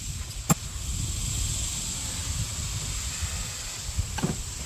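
Hand tool on the alternator mounting bolts: one sharp metallic click about half a second in and a second, more drawn-out clink near the end, over a steady high hiss and low rumble.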